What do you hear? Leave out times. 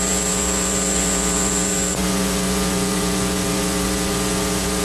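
Steady electrical mains hum with a stack of overtones.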